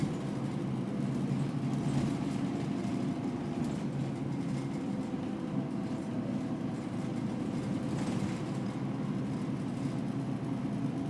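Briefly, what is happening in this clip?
Inside a city bus pulling away from a stop: a short run of door-warning beeps.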